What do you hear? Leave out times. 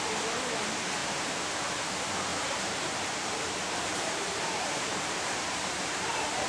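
Steady, even rushing noise with faint voices in the background.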